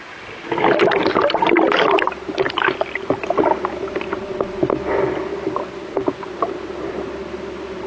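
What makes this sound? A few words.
water splashing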